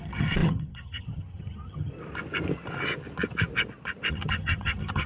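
Mallard drake quacking in rapid short calls, about four or five a second, from about two and a half seconds in. A single thump about half a second in.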